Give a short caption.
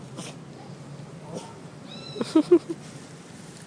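Bernese mountain dog puppies vocalising while play-fighting.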